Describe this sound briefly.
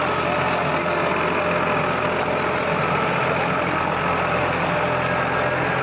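New Holland 3600-2 4WD tractor's three-cylinder diesel engine running steadily under load, driving a rotavator that churns through dry field soil.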